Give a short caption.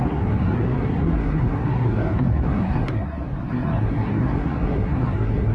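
Road and engine noise heard inside a car's cabin while driving along a motorway: a steady low rumble.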